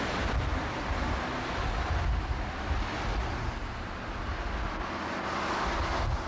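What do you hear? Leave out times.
Cars passing on a street.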